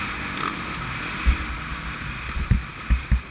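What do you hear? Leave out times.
Suzuki RM-Z450 four-stroke single-cylinder motocross bike ridden hard, the engine revving up and falling off again and again through gears and corners. Dense low thumps and buffeting on the helmet-mounted camera run under it.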